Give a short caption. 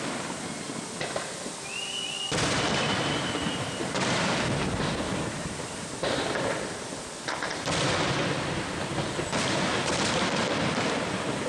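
Fireworks display.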